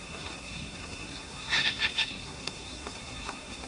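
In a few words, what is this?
bird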